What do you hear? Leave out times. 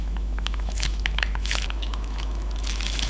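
Plastic piping bag being squeezed as soft white chocolate mousse is piped out, with faint crinkling and small wet clicks.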